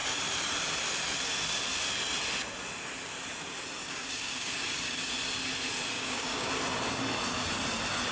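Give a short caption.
Motorised Tomy TrackMaster toy locomotive running along plastic track hauling coaches: a steady whirring motor and gear whine.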